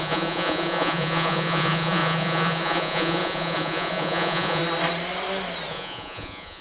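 Electric random orbital sander running on a corroded aluminum boat seat base plate, a steady motor whine. It is switched off about five seconds in and winds down, falling in pitch.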